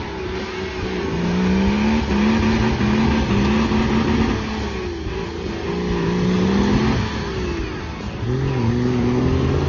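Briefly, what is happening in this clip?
Diesel engine of a Nissan Patrol with an M57 engine swap, revving hard while its tyres spin and churn through deep snow.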